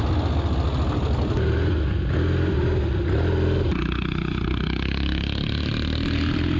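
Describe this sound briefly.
Motorcycle engine running and revving under way, its pitch rising and falling.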